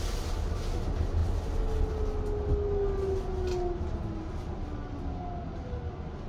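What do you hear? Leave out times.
Cabin noise aboard a moving Yutong E12 battery-electric bus: the electric drive's whine rising and falling in pitch as the bus speeds up and slows, over a steady low road rumble. Scattered rattles and clicks.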